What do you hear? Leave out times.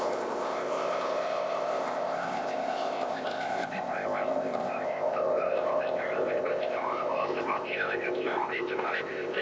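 Several 1000cc racing sidecar outfits' engines running and revving hard together, their pitches rising and falling.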